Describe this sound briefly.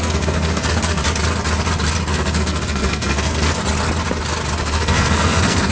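Drag car's engine running with a loud, low rumble after its burnout.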